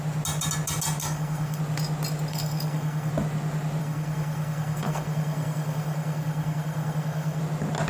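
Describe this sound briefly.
Wire whisk clinking and rattling against a stainless steel saucepan while stirring a butter-and-flour roux, in several short bursts of quick strokes with pauses between. A steady low hum runs underneath.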